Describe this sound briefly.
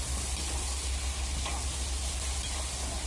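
Lamb pieces sizzling as they brown in hot oil in a cast-iron kazan for plov, stirred with a metal skimmer that scrapes lightly against the pot a few times.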